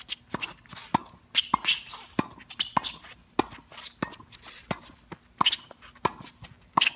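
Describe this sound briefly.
Tennis balls volleyed back and forth at the net.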